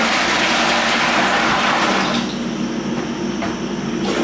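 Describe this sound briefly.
Cold water poured from a plastic jug into the still's condenser bucket, filling it to cool the worm.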